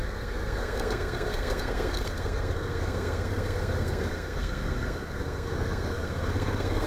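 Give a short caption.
Adventure motorcycle engine running steadily at riding speed, heard from the rider's seat over wind noise and tyres on a gravel road.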